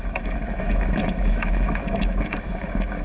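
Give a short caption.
Mountain bike running fast over a gravel trail, picked up by a bike-mounted camera: tyres crunching on gravel, the bike rattling and clattering over bumps, and a deep wind rumble on the microphone.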